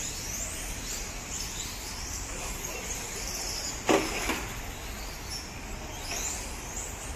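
Electric 1/12-scale RC pan cars running on a carpet track, their motors whining up and down in short rising and falling sweeps over a steady hiss. A sharp knock about three and a half seconds in, followed by a softer one, is the loudest sound.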